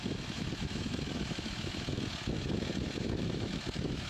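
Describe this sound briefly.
Wind buffeting the microphone over the steady running of an engine.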